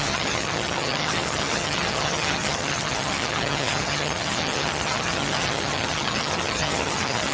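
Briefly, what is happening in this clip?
Steady rushing noise of a river in flood, the muddy current running high and fast.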